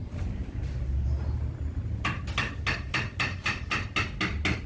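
Hands scrubbing shampoo lather into a wet long-haired cat's fur: from about two seconds in, a run of short rhythmic rubbing strokes at about four a second, over a low steady hum.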